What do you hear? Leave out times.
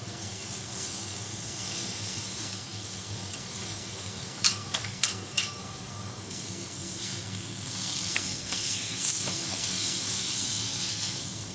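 Beef chateaubriand sizzling steadily as it sears on a steel teppanyaki griddle.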